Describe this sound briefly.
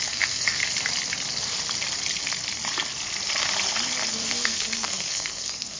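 Arum-leaf parcels of small fish shallow-frying in hot oil in a metal karahi: a steady loud sizzle with constant small crackles and spits from the oil.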